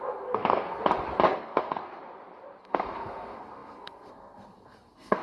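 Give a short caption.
Distant gunfire with echoes in a shoot-out.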